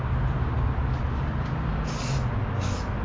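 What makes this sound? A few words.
spray gun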